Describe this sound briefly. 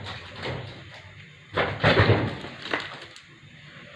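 Knocks, clicks and crinkles from a plastic water bottle being taken out of a refrigerator and handled.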